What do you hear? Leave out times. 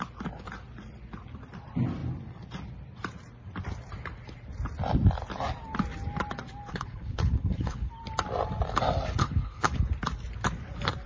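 Arabian horse's hooves clip-clopping on a paved road as it is led in hand, in uneven, prancing steps.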